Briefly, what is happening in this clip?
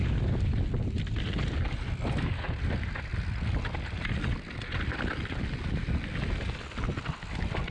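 Wind buffeting the mountain biker's camera microphone in a heavy, uneven rumble, over tyres rolling on a loose, stony trail and the bike rattling with many small knocks as it rides over rocks.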